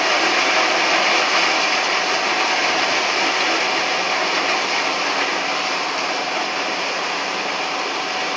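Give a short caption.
Ice truck's loading machinery running steadily as ice is fed through the hopper and chute to a fishing boat.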